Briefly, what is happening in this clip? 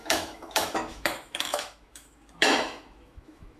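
Metal kitchenware clattering.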